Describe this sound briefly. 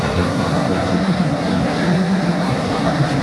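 Kubota DC-70 combine harvester's diesel engine running under load while harvesting rice.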